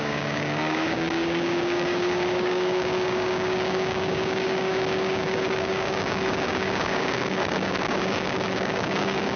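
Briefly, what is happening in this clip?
25 hp Evinrude outboard motor pushing a small aluminum boat at speed.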